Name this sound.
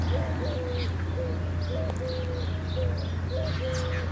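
dove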